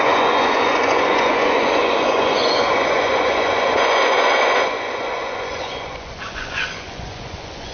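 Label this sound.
model train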